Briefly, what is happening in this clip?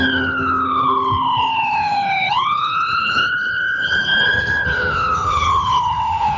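Ambulance siren wailing.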